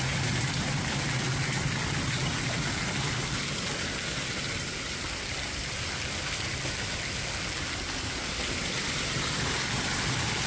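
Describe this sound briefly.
Hailstorm pelting a concrete pool deck, patio and pool water.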